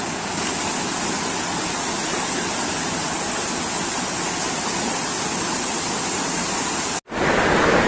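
Muddy floodwater rushing in a steady torrent over a footpath. About seven seconds in, the sound cuts off abruptly, then the rushing noise resumes louder.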